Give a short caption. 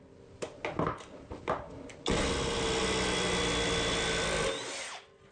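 Cordless impact drivers being handled and set up.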